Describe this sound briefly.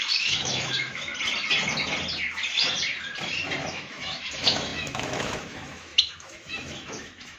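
A group of caged Bengalese finches (society finches) chirping and calling in a continuous chatter of short, high notes, with wings fluttering and rustling as they flit between perches.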